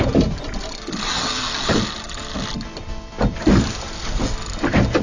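Spinning fishing reel being cranked, its gears and ratchet working under load against a hooked fish on a hard-bent rod, with irregular knocks every second or so.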